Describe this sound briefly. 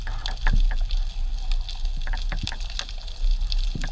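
Underwater ambience picked up by a camera housing: a steady low rush of water with scattered sharp clicks and crackles throughout.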